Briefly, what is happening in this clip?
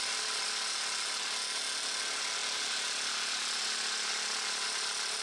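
Handheld power drill running steadily, driving a cutting tool in a Kubota engine block's balancer shaft bore.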